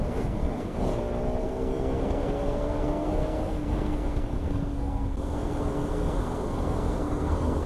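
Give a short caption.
Bajaj Pulsar RS200's single-cylinder engine running under way, with steady wind rush on the microphone.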